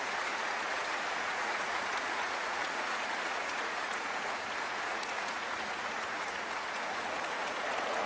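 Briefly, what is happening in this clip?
Audience applause.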